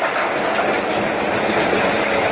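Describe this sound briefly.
Heavy quarry machinery: a New Holland Kobelco E305C tracked excavator's diesel engine and hydraulics working over a rock pile, with rock clattering.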